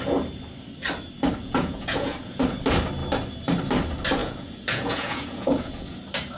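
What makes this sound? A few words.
cooking pot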